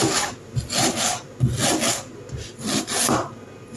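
A large kitchen knife slicing through an onion on a wooden cutting board in four slow, drawn strokes a little under a second apart. The last stroke ends in a sharp knock of the blade on the board near the end.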